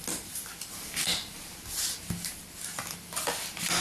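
Oracle cards being drawn from a fanned spread and laid down one at a time on a cloth mat: about five faint, light taps and clicks spread across the few seconds, the last one the loudest.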